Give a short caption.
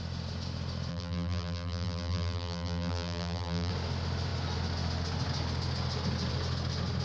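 Ford farm tractor engine running steadily while it pulls a small square baler, with the baler's mechanical clatter over the engine; the sound grows gradually louder as the machines come closer.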